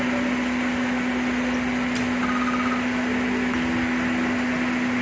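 Steady electrical hum with an even, fan-like hiss, as from a small motor or fan running, with two faint light ticks a little past the middle.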